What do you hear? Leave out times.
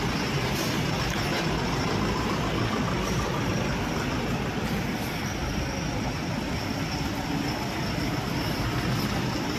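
Diesel engines of Eicher trucks carrying suction-cum-jetting tanks, running steadily as the trucks drive past one after another.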